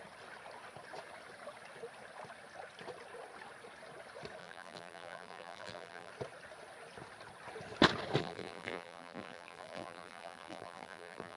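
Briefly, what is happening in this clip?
Creek water flowing steadily, with three sharp knocks in the first part.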